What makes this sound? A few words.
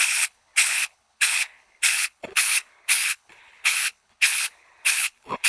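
spray can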